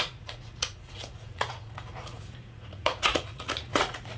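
Cardboard retail box being opened by hand, its top flap prised loose and pulled up. A burst of crackling at the start, then scattered sharp cardboard clicks and creaks, with a quick cluster of them about three seconds in, over a low steady hum.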